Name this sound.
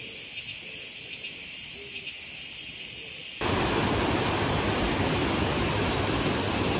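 flowing water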